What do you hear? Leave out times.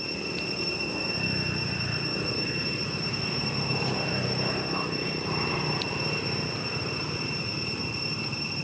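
Insects keep up a steady, high-pitched drone. Faint voices rise in the background later on, and a few short clicks or rustles break in.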